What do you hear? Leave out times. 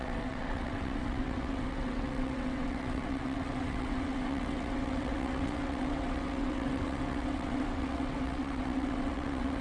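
Interior running sound of a JR E231-series electric motor car with a Mitsubishi IGBT inverter drive, recorded on board: a steady rumble of wheels on rail under a motor whine that climbs slowly in pitch as the train picks up speed.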